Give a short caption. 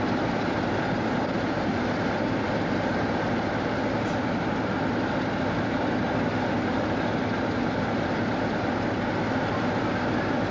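Class 47 diesel locomotive's Sulzer twelve-cylinder engine idling at a standstill, a steady drone that does not change.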